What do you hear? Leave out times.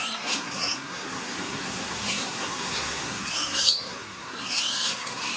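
Rainbow lorikeets screeching: many short, shrill, raspy calls in quick runs while the flock feeds.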